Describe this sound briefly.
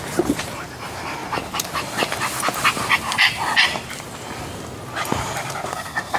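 A dog panting on a walk, over scattered footsteps and rustling.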